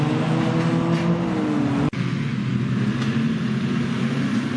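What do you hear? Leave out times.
Several dirt-track stockcar engines revving hard as the pack laps the oval, the pitch of each engine rising and falling with the throttle, overlapping in one continuous loud din.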